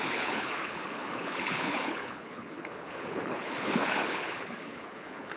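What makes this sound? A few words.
surf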